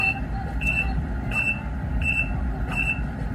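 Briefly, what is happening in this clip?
VeinGogh vein-treatment machine beeping with each automatic pulse of its needle probe.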